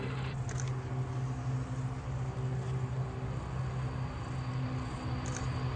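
Steady engine drone with a deep hum and a few fainter higher tones above it, with brief clicks about half a second in and near the end.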